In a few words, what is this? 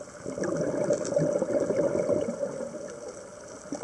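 scuba regulator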